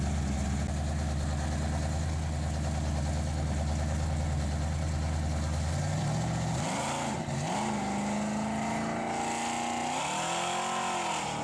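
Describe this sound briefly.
Supercharged V8 of a Plymouth Barracuda drag car running at a steady low idle.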